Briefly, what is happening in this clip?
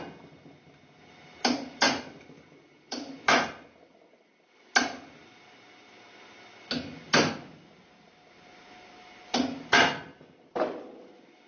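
Hammer striking a steel punch on the lock tab at the centre of a vintage Ski-Doo Rotax engine's drive clutch, knocking the lock loose.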